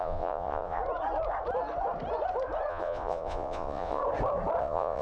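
A loud chorus of many overlapping monkey-like hooting calls, each rising and falling in pitch, going on without a break.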